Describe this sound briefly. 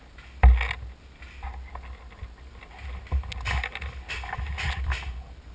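Footsteps crunching and shuffling over broken wood slats and rubble, with scattered sharp clicks and knocks, over a steady low rumble of wind and handling on the camera's microphone.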